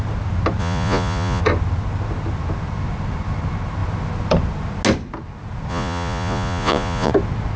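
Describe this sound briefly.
Small hammer striking a 7/16-inch transfer punch to spot-mark a bolt-hole centre in the aluminium body of a Land Rover Series II, through the existing hole in the galvanized capping. Irregular sharp metallic taps, mostly light.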